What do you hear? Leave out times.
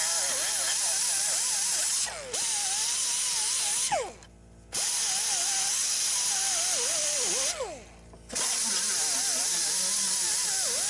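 Pneumatic grinder grinding rust off a Jeep Wrangler YJ's steel floor pan to reach clean metal for welding, a hissing whine that wavers in pitch as it bites into the metal.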